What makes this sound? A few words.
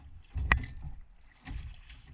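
boat paddling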